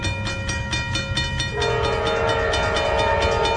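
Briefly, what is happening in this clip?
Amtrak diesel locomotive horns sounding several long multi-note chord blasts as trains approach a grade crossing.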